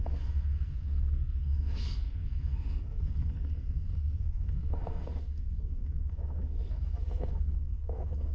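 Gondola cabin riding up the line: a steady low rumble, with scattered brief creaks and knocks and a run of quick ticks near the end.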